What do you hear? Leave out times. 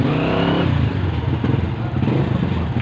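An engine running steadily, with short knocks now and then.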